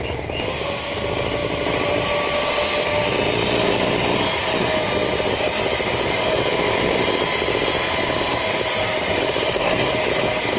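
Electric hand mixer running steadily, its beaters creaming butter and sugar in a glass bowl; the motor's pitch dips briefly near the start, then holds.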